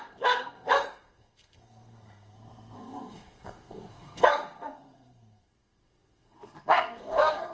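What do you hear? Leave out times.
A Shetland sheepdog barking in repeated bursts of two or three sharp barks, with short pauses between: herding barks aimed at a logo moving across a TV screen.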